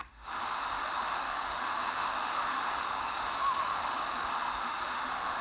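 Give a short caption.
Degen DE1103 shortwave receiver hissing with static on 11780 kHz AM, the station lost in the noise. The Tecsun AN-48X active loop is peaked at its best setting, yet reception is still next to impossible.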